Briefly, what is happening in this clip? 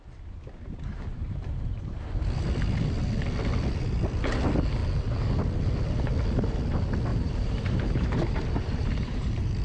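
Wind buffeting the microphone and tyre roar from a Scott Spark RC full-suspension mountain bike riding fast down a dirt trail, with occasional sharp knocks from the bike over bumps.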